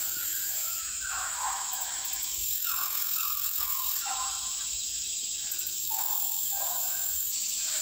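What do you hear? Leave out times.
Rabbit hounds baying faintly while running a rabbit, in broken calls through the whole stretch, over a steady high drone of insects.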